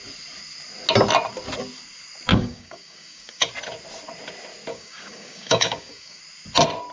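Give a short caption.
Hammer blows on a driver sleeve, seating a new armature ball bearing onto the shaft of a Lincoln Ranger 300DLX welder-generator. A few scattered knocks come first.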